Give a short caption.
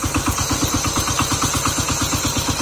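Kentavr MB 1010DE-6 walk-behind tractor's single-cylinder diesel engine running under load with a steady rapid knock, as the drive wheels spin and dig through snow-covered ground into wet peat.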